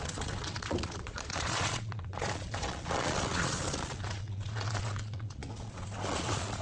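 Packaging crinkling and rustling in irregular handfuls as the packed contents of a box of flower bulbs are handled and opened, with brief lulls.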